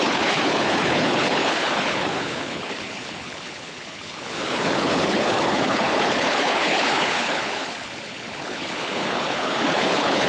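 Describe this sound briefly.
Small waves breaking and washing up a sand-and-shingle beach.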